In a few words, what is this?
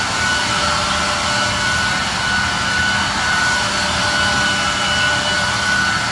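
fan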